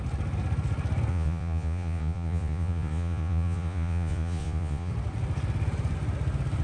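Motorbike engines running as scooters ride along a busy lane, heard as a steady low rumble with general street noise above it.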